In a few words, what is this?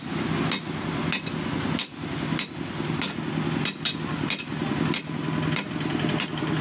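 hammer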